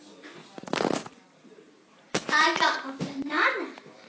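A child's high-pitched voice in two short phrases in the second half, after a brief rustling crackle about a second in and a sharp click just before the voice.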